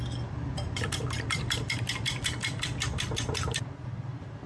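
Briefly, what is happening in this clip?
Small wire whisk beating eggs and milk in a ceramic bowl, its metal tines clicking against the bowl.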